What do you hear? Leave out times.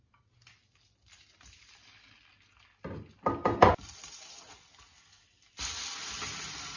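Egg-soaked bread frying in a non-stick pan.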